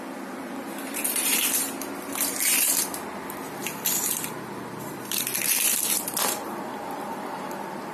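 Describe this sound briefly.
Sweet wrapper crinkling in four short spells as a cat paws and mouths a wrapped sweet on the floor, over a steady low hum.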